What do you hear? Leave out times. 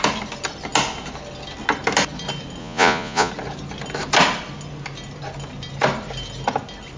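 Small plastic and die-cast parts of a toy model school bus clicking and tapping irregularly as they are handled and snapped together.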